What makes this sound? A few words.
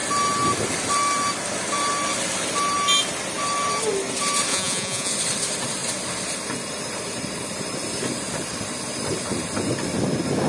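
reversing alarm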